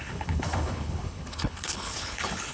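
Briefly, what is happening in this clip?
Pages of a hardcover book turned by hand.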